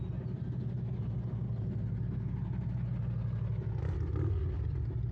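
A motorcycle engine idling steadily in the parking lot, with a brief swell about three and a half seconds in.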